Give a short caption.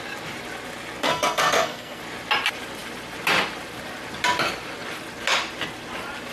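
A utensil stirring and chopping ground beef and onions in a stainless steel pot.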